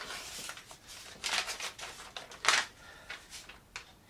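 Paper and cardboard rustling and scraping in short bursts as a booklet is pulled out from inside a cardboard box, the loudest scrape a little past halfway.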